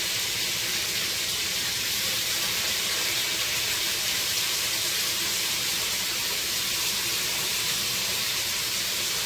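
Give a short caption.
Pieces of fish laid into hot oil in a kadai, sizzling.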